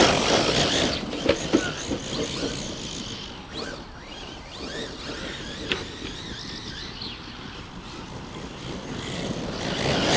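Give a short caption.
Brushless electric 1/10-scale RC monster truck driving over grass, its motor whining as it speeds up and slows down.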